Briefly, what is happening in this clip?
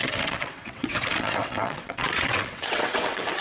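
Brown paper takeout bag crinkling and rustling in irregular crackles as it is unrolled and opened, and a plastic takeout container is pulled out of it.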